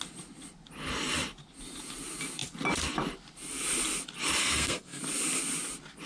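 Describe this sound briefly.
A cast-iron feed nut bracket being handled and seated in a milling machine saddle by hand: short soft scraping and rubbing sounds with several sharp metal clinks as the part and its socket head cap screws go in.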